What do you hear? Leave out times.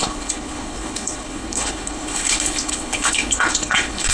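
Potato cutlets shallow-frying in oil with a steady light sizzle, while a wire spider skimmer clicks and scrapes against the frying pan as the finished golden cutlets are lifted out.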